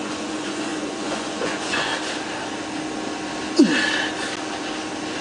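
Steady mechanical hum of air handling, with a brief sharp sound about three and a half seconds in whose pitch drops quickly, and a fainter one about one and a half seconds in.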